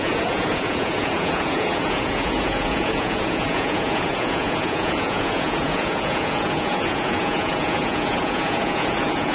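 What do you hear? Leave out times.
Steady, even noise of a gypsum board production line running, with a faint steady hum in it.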